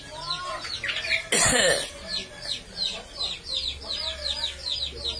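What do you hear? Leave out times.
Caged hill myna mimicking a chicken.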